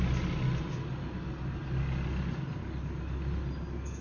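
A motor vehicle's engine running nearby as a steady low rumble that eases off slightly toward the end.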